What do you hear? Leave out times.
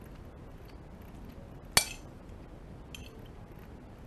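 Metal spoon clinking against a ceramic plate while scooping fried rice.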